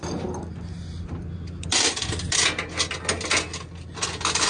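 Steel tie-down chains and load binders clinking and clanking against a trailer's steel chain rack, with a run of sharp metallic knocks in the second half.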